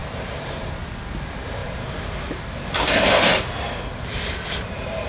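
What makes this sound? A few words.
breath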